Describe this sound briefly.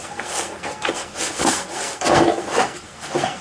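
Cardboard shipping box being handled as items are slid out of it: irregular scrapes, rustles and light knocks of cardboard.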